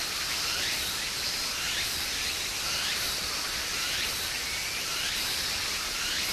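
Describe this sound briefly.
Steady high-pitched hiss of insects singing in the grass and rice fields.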